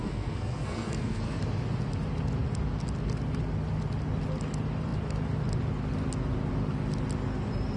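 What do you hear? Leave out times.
Boat engine idling, a steady low hum.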